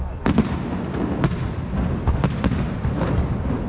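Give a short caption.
Aerial firework shells bursting in quick succession, each a sharp bang, over a continuous low rumble of launches and distant detonations.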